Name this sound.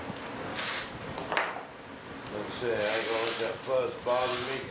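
cordless drill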